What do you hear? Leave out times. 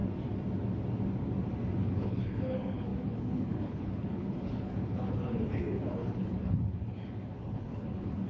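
Steady low rumble and hum of a gym's running machines, with faint voices of other people in the room.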